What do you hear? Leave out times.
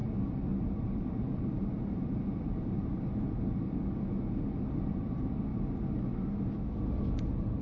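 Steady cabin noise of an Airbus A330-300 in descent: the jet engines' drone and the rush of air past the fuselage.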